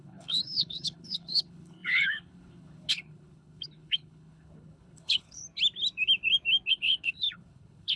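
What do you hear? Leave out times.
Oriental magpie-robin (kacer) singing energetically: a varied string of loud whistles, sharp notes and several fast rattling trill phrases, over a faint low hum.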